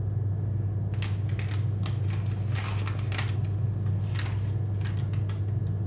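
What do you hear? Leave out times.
A steady low hum, as of a running appliance motor or fan.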